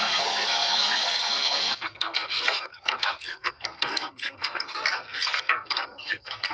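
A steady machine noise for about two seconds, which stops abruptly. Then a metal workpiece is filed or sanded by hand in quick, irregular rasping strokes, several a second.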